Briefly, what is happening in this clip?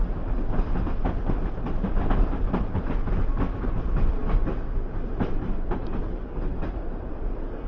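Rolling noise of a moving TLK passenger coach heard from inside, at a window, with a steady run of wheel clicks over rail joints and points.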